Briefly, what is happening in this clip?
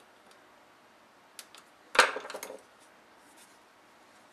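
Scattered sharp clicks and knocks of hard 3D-printed plastic parts and a hex key being handled and fitted together on a wooden bench.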